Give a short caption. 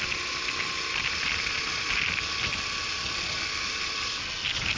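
Honda Super Cub 50's 49 cc four-stroke single running on the move, under a steady rush of noise with scattered light rattles.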